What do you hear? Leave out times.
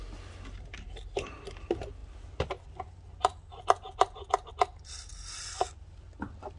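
Small hand tools and parts being handled during a repair of a Bluetooth speaker's micro USB charging port.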